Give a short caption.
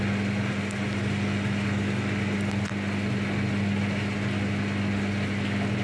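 Daewoo DWD-FT1013 front-loading washing machine in test mode, its motor humming steadily while the drum turns the laundry at low speed.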